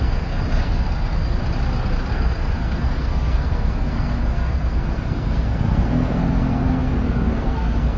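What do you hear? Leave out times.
City street traffic: a steady low rumble of passing motor vehicles.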